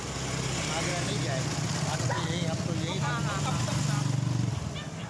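A motor vehicle's engine running close by, a low steady hum that grows louder and then drops away about four and a half seconds in, with people's voices talking faintly underneath.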